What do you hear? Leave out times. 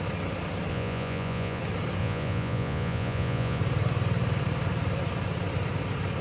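Steady, unchanging background drone.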